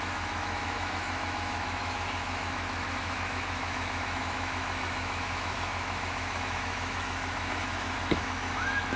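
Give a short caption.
Mobile crane's diesel engine running steadily under the load of a static caravan on its hook.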